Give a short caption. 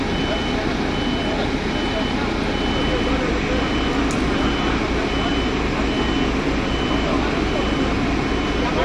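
A heavy vehicle's reversing/warning beeper sounding in rapid, evenly spaced high beeps, over a heavy diesel engine running steadily.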